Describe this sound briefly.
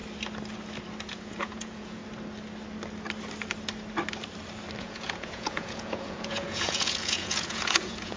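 Hands working among a motorcycle's wiring and plastic fairing.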